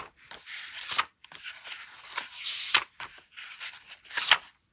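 Pages of a small paperback guidebook being flipped through by hand: a run of short paper swishes and flicks, the loudest about four and a half seconds in.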